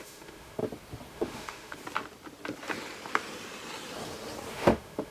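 Cardboard toy packaging being handled: a boxed action figure slid out of its outer cardboard sleeve, with scattered light taps and scrapes and one sharper knock about four and a half seconds in.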